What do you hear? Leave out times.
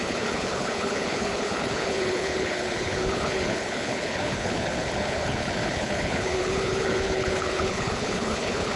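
A few light clicks.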